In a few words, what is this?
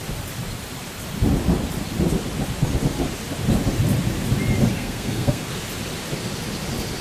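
thunderstorm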